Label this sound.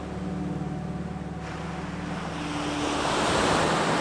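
ocean surf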